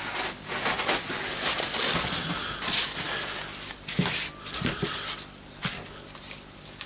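A sheet of paper towel rustling as it is spread out on a wooden workbench, with several sharp knocks and clicks as a cordless drill's gear assembly is handled and set down.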